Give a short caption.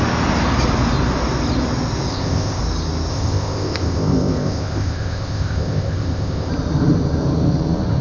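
Street ambience with a low, steady rumble.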